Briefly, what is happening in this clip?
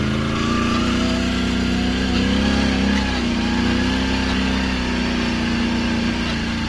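ATV engine running under steady throttle on a dirt trail.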